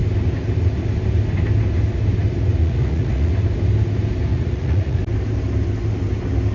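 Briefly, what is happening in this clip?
Combine harvester heard from inside the cab, its engine working steadily under heavy load while threshing corn.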